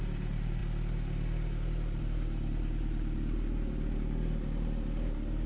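Suzuki Bandit 650's inline-four engine idling steadily.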